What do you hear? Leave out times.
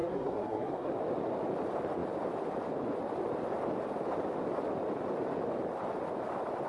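Mazda MX-5 1.8 Turbo driving at speed on a track, heard from a camera mounted on the outside of the car.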